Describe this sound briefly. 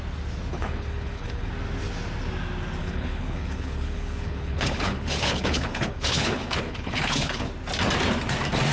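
Scrap metal, aluminum and sheet steel, clanking and banging as it is pulled about and thrown, many irregular knocks, some ringing briefly, over a steady low hum.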